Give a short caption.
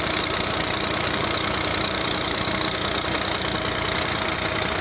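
Massey Ferguson tractor's three-cylinder diesel engine running at a steady speed under load, driving a PTO shaft and belt pulley that turn a well pump.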